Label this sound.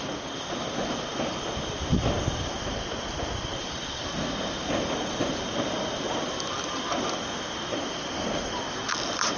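fireworks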